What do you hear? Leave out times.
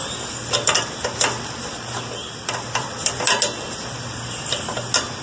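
Hand wrench working a nut on a tractor carburetor in short strokes: faint, irregular light metallic clicks and ticks.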